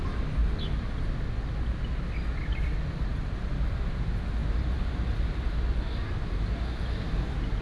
Miaoli County Government, 苗栗市 - In the Plaza
bird sound, Traffic sound